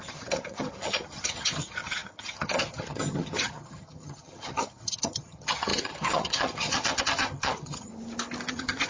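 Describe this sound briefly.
Clicks, knocks and rattles of hand-tool and parts work.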